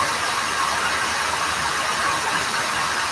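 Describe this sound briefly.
Steady hiss of room tone and recording noise, with no distinct event.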